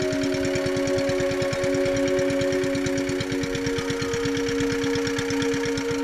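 Small motor-boat engine running at a steady, even chug of about nine beats a second, fading out just before the end.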